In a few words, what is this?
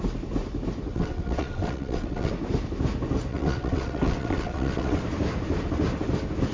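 model railroad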